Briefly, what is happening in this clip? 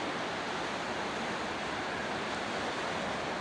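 Ocean surf breaking and washing onto the beach: a steady rush of noise with slight swells.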